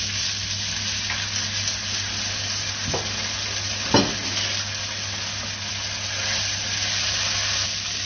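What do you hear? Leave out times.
Spaghetti and shrimp sizzling in a hot nonstick wok, stirred and tossed with a spatula, with a few knocks of the spatula against the pan.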